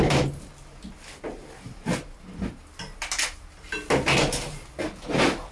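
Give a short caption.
Irregular wooden knocks, thuds and rustling as things are handled and moved about on a workbench, with several sharp knocks; the planer's motor is not running.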